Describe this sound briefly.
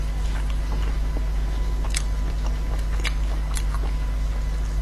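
Close-up eating sounds: chewing and biting on spicy sea snails.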